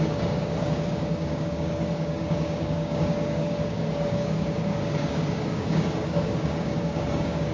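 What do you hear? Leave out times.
Mercedes-Benz O405GN articulated bus running, a steady low drone with a high whine that holds.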